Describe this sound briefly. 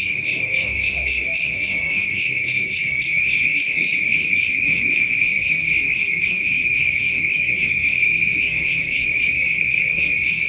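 Night insects, crickets among them, chirping steadily.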